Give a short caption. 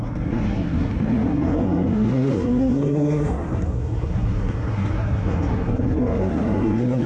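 TM 300 two-stroke motocross bike's single-cylinder engine being ridden hard, revving up and dropping back over and over as the throttle is worked through the turns.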